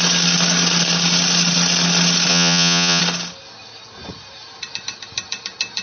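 A workshop machine running steadily with a low hum, cutting off abruptly about three seconds in. Then, after a short pause, a run of sharp, evenly spaced metallic clicks, about four a second.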